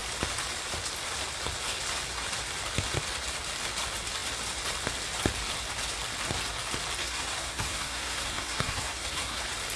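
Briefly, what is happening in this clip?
Steady rain falling on wet pavement, with scattered drops tapping sharply and irregularly on an umbrella overhead.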